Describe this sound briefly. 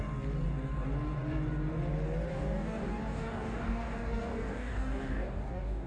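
Honda Civic EG hatchback race cars' four-cylinder engines running, revs rising and falling steadily, with several engine notes overlapping.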